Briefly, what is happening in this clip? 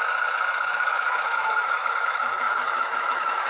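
Model diesel locomotive's sound decoder playing a six-cylinder Alco diesel engine sound through the model's small speaker, mixed with the rattle of model wagons on the track.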